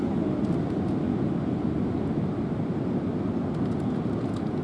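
Steady wind rumble on the microphone mixed with beach surf.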